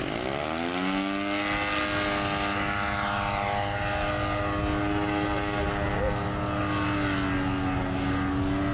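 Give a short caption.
Radio-controlled Extra 300 aerobatic plane's 50cc two-stroke gas engine and propeller in flight.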